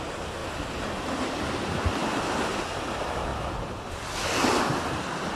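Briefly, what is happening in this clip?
Sea surf washing on a beach.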